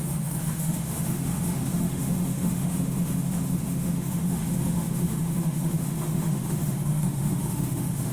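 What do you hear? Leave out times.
1970 Chevrolet Nova's engine idling steadily through a 3-inch exhaust, a low, even exhaust note with no revving.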